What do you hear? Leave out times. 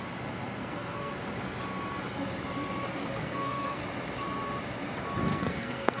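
Kobelco SK200-10 hydraulic excavator's diesel engine running steadily.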